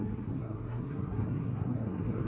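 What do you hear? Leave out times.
Formation of jet aircraft flying over.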